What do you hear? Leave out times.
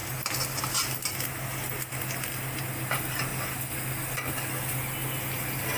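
Metal spatula stirring and scraping a tempering of dals, peanuts, curry leaves and green chillies frying in oil in a metal kadhai, over a steady sizzle.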